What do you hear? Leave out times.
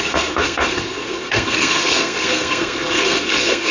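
Grated onion, garlic and spices sizzling in olive oil in a stainless-steel pressure cooker as they are stirred with a wooden spoon. There is a steady hiss, with several light knocks of the spoon against the pot.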